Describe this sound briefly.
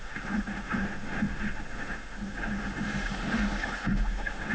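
Water rushing along and slapping irregularly against the hull of a small Sabot sailing dinghy under way through choppy water.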